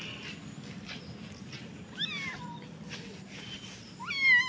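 A small black-and-white kitten meowing twice, high cries that fall in pitch, the second louder near the end: the distress cries of a frightened kitten being picked up in a rescue.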